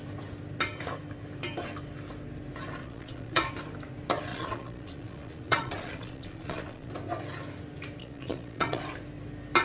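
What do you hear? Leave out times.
Metal spoon stirring pork humba in a metal pot, clinking sharply and irregularly against the pot, about a dozen times, over a steady low hum.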